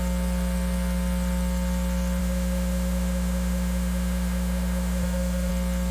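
Steady low electrical mains hum with a faint hiss under it, and no crowd, ring or voice sounds.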